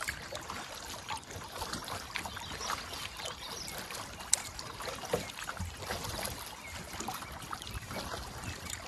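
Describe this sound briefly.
Water splashing and lapping around a kayak as it is paddled across choppy water, with irregular splashes from the paddle strokes. Wind blows across the microphone.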